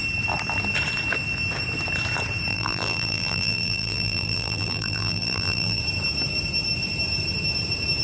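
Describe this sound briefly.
Steady high-pitched insect drone.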